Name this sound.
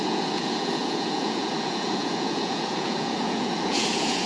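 frying pan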